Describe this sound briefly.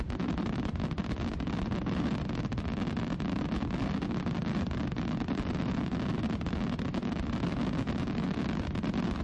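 Fireworks going off in a dense, unbroken barrage of bangs and crackles that merge into one continuous loud rumble.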